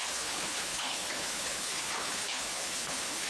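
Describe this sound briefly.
Water gushing up and spilling over the rim of a vessel, a steady rushing splash with scattered ticks and drips.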